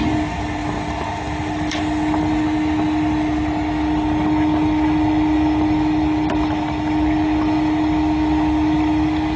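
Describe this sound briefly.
Steady electrical hum of a high-voltage, water-based smoke-absorbing rig running.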